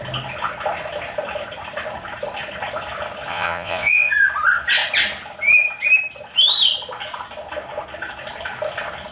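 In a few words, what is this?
leafbird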